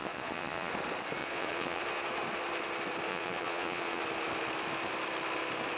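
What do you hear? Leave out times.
Suzuki Burgman 650 maxi-scooter's parallel-twin engine running at road speed under a steady rushing noise.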